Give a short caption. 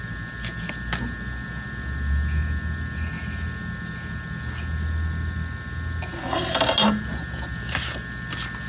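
Handling sounds of small tools and wood on a wooden workbench.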